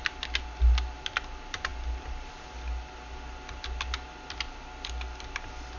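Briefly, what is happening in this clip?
Typing on a computer keyboard in short, irregular runs of keystrokes with pauses between, over a steady faint hum.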